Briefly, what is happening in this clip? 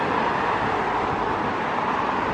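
Cars driving past on a city road, a steady rush of tyres and engines, with gusts of wind thumping on the microphone.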